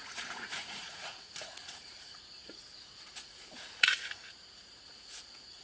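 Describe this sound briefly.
Water splashing, sloshing and trickling in irregular bursts as fish are rinsed by hand in a shallow stream, over a steady high buzz of insects.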